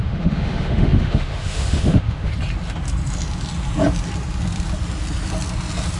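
Wind buffeting the microphone in a steady low rumble, with a few faint rustles as masking tape is peeled off a fresh sealant bead on timber.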